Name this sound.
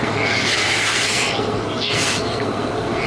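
bird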